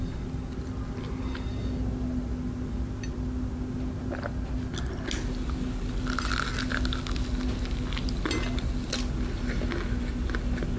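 Biting into and chewing a flaky almond croissant: crisp crackles and crunches of pastry and flaked almonds, mostly in the second half, over a steady low hum. A short, loud knock right at the start.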